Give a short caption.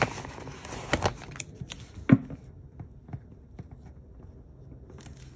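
Paper and wax-paper handling: sheets rustling and crinkling, with sharp papery crackles and clicks.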